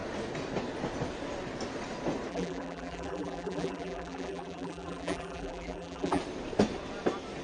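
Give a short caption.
Train running on the rails, its steady running noise slowly dying down.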